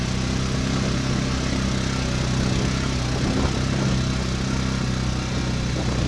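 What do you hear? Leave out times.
4x4 ATV engine running at a steady, low engine speed while the quad climbs a rough, rocky dirt trail.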